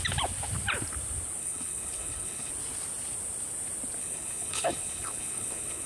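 Short high-pitched animal calls that drop steeply in pitch, two close together near the start and one more about five seconds in, over a steady high-pitched drone.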